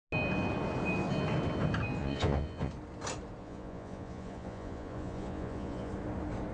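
JR East E235-1000 series electric train at a platform, a second of silence at the start: high steady electrical tones from its Mitsubishi SiC-VVVF inverter as it comes to a stop, two short sharp sounds about a second apart, then a steady low hum as it stands.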